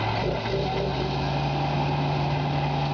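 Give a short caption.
Large John Deere tractor's diesel engine idling steadily.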